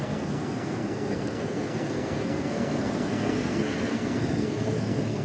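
Diesel bus engine running close by: a steady low rumble.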